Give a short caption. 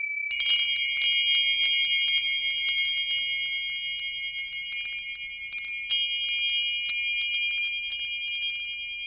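Chimes: one bell-like strike that rings on.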